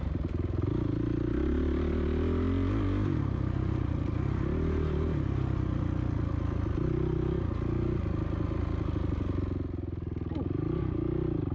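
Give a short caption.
Dirt bike engine running hard and continuously, its revs rising and falling as it is ridden over the trail.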